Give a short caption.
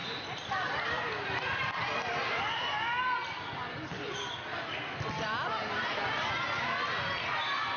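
Indoor volleyball game: many overlapping voices of players and spectators, with the thuds of the ball being hit and landing on the court.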